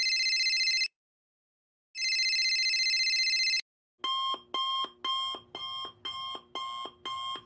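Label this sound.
telephone, alarm clock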